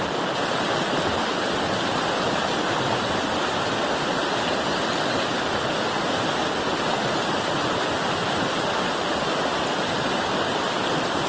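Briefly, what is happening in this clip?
South Fork of the Kern River flowing over shallow, rocky riffles: a steady rush of water.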